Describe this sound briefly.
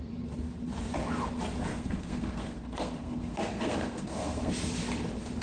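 Cardboard rifle box and its plastic bag being handled: plastic crinkling, cardboard inserts rubbing and scraping as they are pushed in, and the box flaps folded shut. Scattered knocks of cardboard on cardboard.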